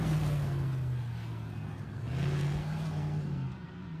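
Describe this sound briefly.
Off-road racing buggies and a trophy truck passing on a dirt track, their engines revving hard, the note rising and falling repeatedly with throttle and gear changes.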